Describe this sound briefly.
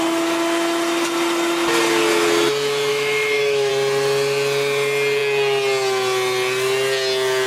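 Benchtop power woodworking machines milling aromatic red cedar boards into crib slats: a loud, steady motor whine that steps in pitch a few times as the wood is fed.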